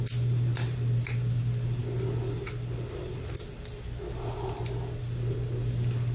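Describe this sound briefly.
Light, irregularly spaced metallic clicks, about seven, from a hook pick working the pin stacks of a 38 mm Ace solid-brass pin-tumbler padlock held under tension. A steady low hum runs underneath.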